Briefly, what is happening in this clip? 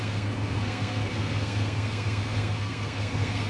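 Combine harvester running steadily while harvesting corn.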